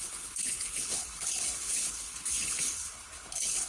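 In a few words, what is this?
bamboo rustling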